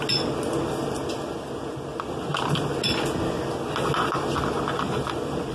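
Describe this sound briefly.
Scattered light clicks and taps of small craft pieces being handled and set down on a tabletop, over a faint steady room hum.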